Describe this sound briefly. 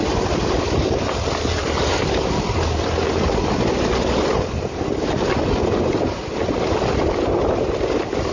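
Wind buffeting the microphone of a moving vehicle, with steady road noise and low rumbling gusts that swell and ease.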